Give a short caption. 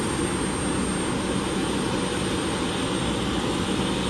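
An Airbus A330-243F freighter's Rolls-Royce Trent 700 jet engines running at taxi idle.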